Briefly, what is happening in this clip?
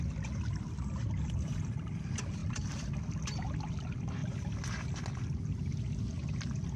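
Shallow water trickling through a fish trap in a flooded field channel, over a low steady rumble.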